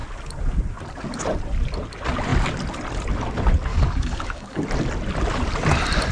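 Wind buffeting the microphone in gusts over the wash of water around a small boat at sea, with scattered light knocks.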